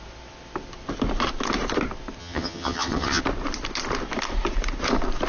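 Copper battery clamps and their cables clinking and clattering as they are handled and packed into a hard plastic case. Irregular metallic clicks and rattles start about half a second in.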